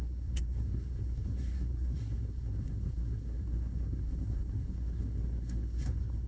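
1979 Corvette L82's small-block V8 idling steadily while still warming up, a low rumble heard from inside the cabin.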